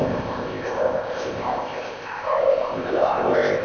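A dog barking, with indistinct voices talking.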